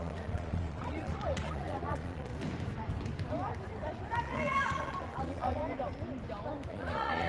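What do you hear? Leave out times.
Futsal ball kicked and bouncing on a hardwood gym floor, mixed with players' and spectators' shouts in an echoing gym.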